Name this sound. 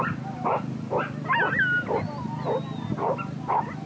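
dog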